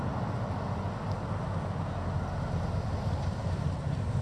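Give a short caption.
Road traffic passing over the bridge.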